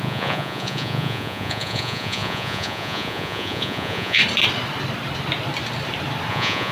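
Aerosol spray paint can being shaken, the mixing ball inside clicking sharply twice about four seconds in, with a few fainter ticks before, over a steady low hum.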